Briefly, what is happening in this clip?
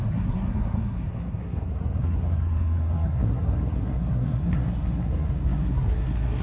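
Kenworth W900 semi truck's diesel engine running steadily at highway speed, with road and wind noise.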